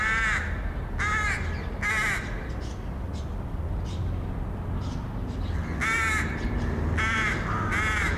Rue Raymond Bélinguier, Chambéry, France - Corbotière
Corbotière urbaine, nichage de corbeaux freux et perruches de balcon.
10 April 2019, 15:30